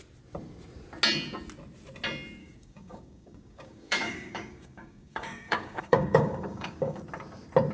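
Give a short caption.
Irregular metallic clanks, knocks and scrapes of steel suspension parts and hand tools being handled while a front coil spring is fitted into its seat.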